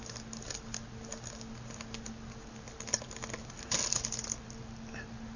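Clear plastic wrapping crinkling and crackling as a model airliner fuselage is handled and pulled from its bag, in scattered light clicks that grow into a denser burst of crinkling about three and a half to four and a half seconds in. A faint steady hum runs underneath.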